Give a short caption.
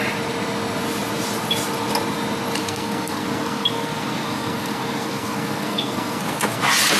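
Battery tray of an APC Smart-UPS 2200XL rackmount UPS being pried and slid out of its metal chassis.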